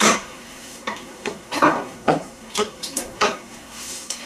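Irregular knocks and scrapes of cardboard packaging being pulled and handled against a wall-mounted TV, about eight in all, the loudest just after the start.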